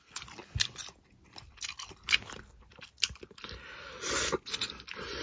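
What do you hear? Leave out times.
Slurping and chewing ramen noodles: wet mouth clicks and smacks throughout.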